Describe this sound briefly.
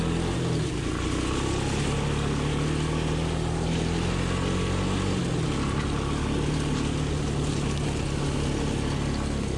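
Honda ATC 200M three-wheeler's single-cylinder four-stroke engine running under way over rocks and gravel.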